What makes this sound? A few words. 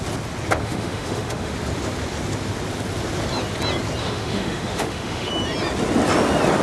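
sea waves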